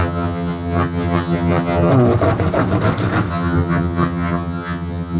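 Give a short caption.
Metal knife and fork cutting into a crisp deep-fried chunk of bacon on a ceramic plate: a run of small clicks and scrapes over a steady low hum.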